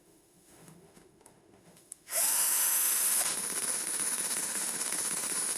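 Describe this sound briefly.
Eachine EM1 opposed-piston four-stroke mini engine running steadily at a low speed with a fast, even rhythm.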